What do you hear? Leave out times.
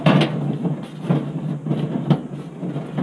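Irregular metallic clicks and knocks of a hand screwdriver and screws against the sheet-metal oven floor as the gas oven's bake burner is screwed back in place.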